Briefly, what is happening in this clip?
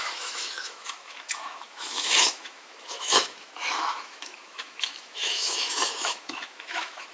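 Close-up eating sounds: a man chewing mouthfuls of dumpling hot pot and fresh cabbage geotjeori, with a wooden spoon and chopsticks clicking against the bowls in irregular short clicks.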